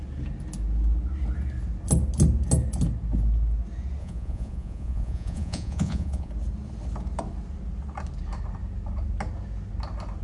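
Light clicks and taps of small chrome metal fittings being handled and fitted onto a threaded stub in a wooden panel: a quick run of four or five clicks about one and a half seconds in, then scattered single clicks.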